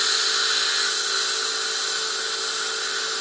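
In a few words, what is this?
dental suction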